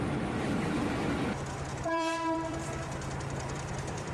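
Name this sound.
diesel locomotive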